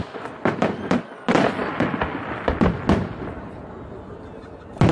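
Aerial firework shells bursting in a rapid, irregular series of sharp bangs, with crackling between them. The bangs thin out past the middle, and a loud burst comes near the end.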